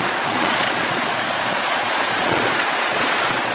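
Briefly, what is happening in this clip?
River in flood: fast, muddy water rushing and churning in a steady loud rush.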